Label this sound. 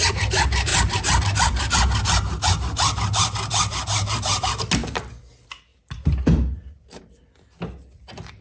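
hacksaw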